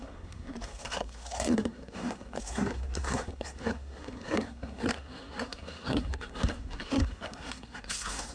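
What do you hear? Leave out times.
Close-up biting and chewing of powdery freezer frost.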